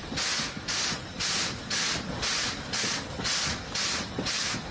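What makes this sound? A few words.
steam locomotive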